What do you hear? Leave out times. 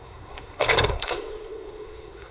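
Plastic clicks and rattles of a cassette tape being handled and loaded into a Bell & Howell cassette recorder.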